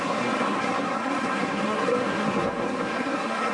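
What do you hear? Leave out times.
Steady drone of a vehicle on the move, engine and road noise with an even hum that holds its pitch throughout.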